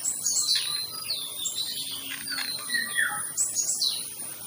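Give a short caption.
Birds calling faintly in the background.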